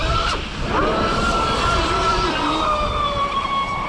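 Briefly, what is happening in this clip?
Traxxas Spartan RC boat's brushless electric motor whining.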